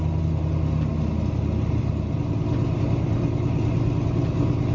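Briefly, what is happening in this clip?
Supercharged GMC Sierra pickup engine idling steadily just after start-up, with a deep exhaust rumble.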